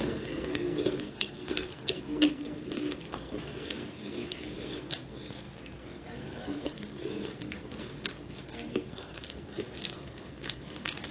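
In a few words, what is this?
snack wrapper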